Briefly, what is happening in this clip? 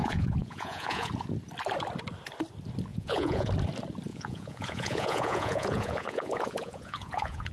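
Shallow water sloshing and splashing in irregular bursts as someone wades through knee-deep water.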